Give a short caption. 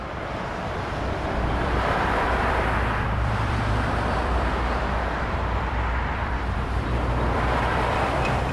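Steady road traffic noise from a freeway fading in from silence.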